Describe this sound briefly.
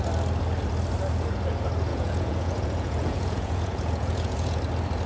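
Outdoor crowd ambience: people talking over a steady low rumble.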